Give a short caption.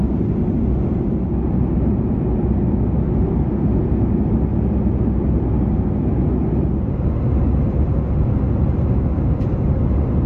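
Steady cabin noise of a Boeing 737 MAX 9 airliner at cruise, a dense low rush of airflow and engine noise heard from a window seat over the wing.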